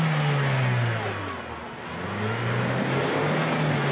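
Opel Frontera's engine revving hard as its wheels churn through deep mud. The revs drop in the first second, then climb and fall back again twice.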